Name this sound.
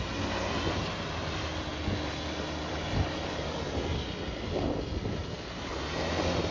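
aircraft engine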